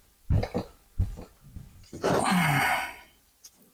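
A person's breathy sigh with a brief falling voiced tone, about two seconds in: the effort of pressing hard on a foam-flower mold. Before it come a couple of soft knocks from handling the mold.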